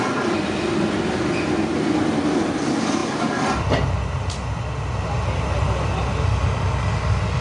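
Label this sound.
gas burner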